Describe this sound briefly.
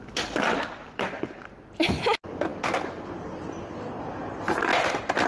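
Skateboard knocking and clattering on hard pavement during ollie and shove-it attempts.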